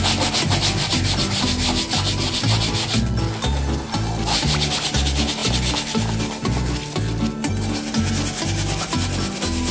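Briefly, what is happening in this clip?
Bristles of a wooden-backed shoe brush scrubbing over the leather of a brown Allen Edmonds wingtip brogue in quick back-and-forth strokes.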